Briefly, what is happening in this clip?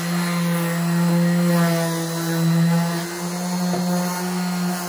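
Electric random orbital sander running steadily while sanding a wooden panel with 120-grit paper.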